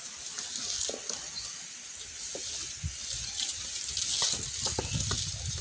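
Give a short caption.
A Komodo dragon swallowing a carcass whole, the pair shifting and scraping over dry leaf litter and stones. The sound is crackly.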